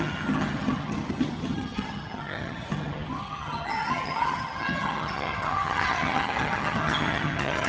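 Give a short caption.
A basketball bouncing repeatedly on a gym's hardwood floor during play, with voices of players and spectators calling out, all echoing in a large gymnasium.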